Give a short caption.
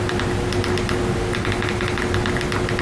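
Quick, irregular clicks of a TV remote's buttons pressed again and again to step across an on-screen keyboard.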